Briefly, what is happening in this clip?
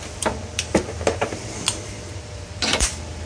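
Short, sharp electrical snaps of a 7018 welding rod sparking against steel, fed from a single 12-volt car battery through jumper cables. They come irregularly in small clusters. The rod sparks but never holds a steady arc: 12 volts does not give enough current to weld.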